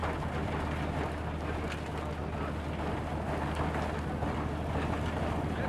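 Rotary snowplow on rails cutting through a snowdrift: a steady low engine drone under a continuous crackling hiss of snow being chewed up by the spinning blade and thrown clear.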